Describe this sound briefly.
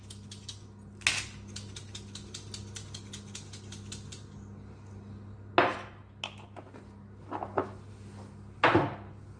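Kitchen clatter: a few sharp knocks and clinks of dishes or utensils and a quick run of light ticks over a low steady hum.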